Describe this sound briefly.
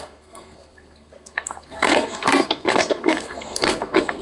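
Close-up crunching and chewing of hard chunks of edible chalk and clay, many sharp irregular cracks as the pieces are bitten and ground between the teeth.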